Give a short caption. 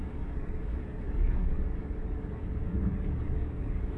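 A car driving on an open asphalt road: the low, continuous rumble of the engine and tyres.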